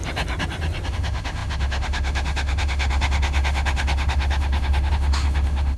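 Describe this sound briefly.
Small terrier-type dog panting rapidly and steadily close to the microphone.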